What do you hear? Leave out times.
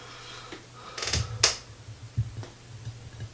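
Slices of kifli being picked up and set down on a plate while a knife spreads tube cheese on them: soft thumps and a few sharp clicks.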